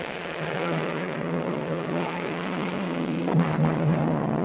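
Propeller aircraft engines droning under a loud rushing noise, with a few sharp blasts about three and a half seconds in.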